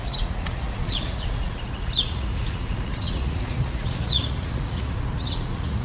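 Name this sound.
bird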